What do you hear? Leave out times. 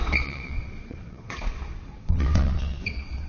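Badminton rally on an indoor court.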